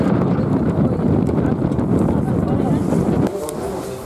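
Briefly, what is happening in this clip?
Steady wind buffeting the microphone over a moving boat's engine and water noise.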